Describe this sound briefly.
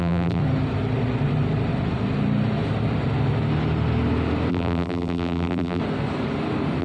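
Minibus engine running and road noise heard from inside the cabin as it drives through traffic: a steady low drone with shifting engine hum.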